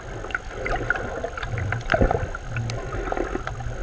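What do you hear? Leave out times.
Muffled underwater sound picked up by a submerged GoPro: a low, steady wash of moving water with many small scattered clicks and crackles.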